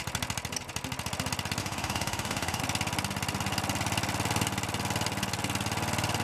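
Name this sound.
lawn mower engine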